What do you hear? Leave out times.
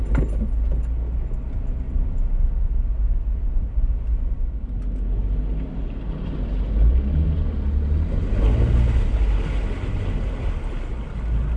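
Off-road 4x4 creeping along a muddy dirt trail, heard from inside the cab: a steady low engine and road rumble.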